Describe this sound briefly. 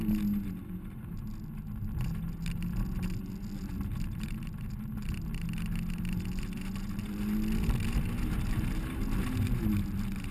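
Honda S2000's four-cylinder engine on a hard autocross run, heard from inside the open cockpit.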